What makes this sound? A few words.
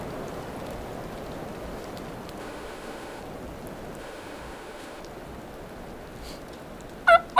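turkey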